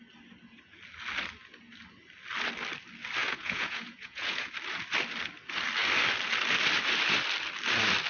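Thin plastic wrapping being handled and pulled back, crinkling in irregular rustles that start faint and grow loud and nearly continuous over the second half.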